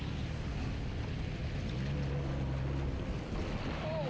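Jet ski engine running at speed, with water rushing and spraying past and wind on the microphone. The engine note shifts and grows stronger about halfway through.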